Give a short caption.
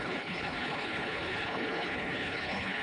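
Electroputere 060-DA (LDE2100) diesel-electric locomotive with its Sulzer engine running in a steady hum as it creeps slowly along the platform. Birds chirp briefly now and then over it.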